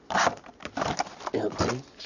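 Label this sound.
card pack wrapper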